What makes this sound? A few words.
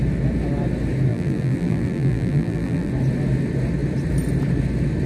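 background rumble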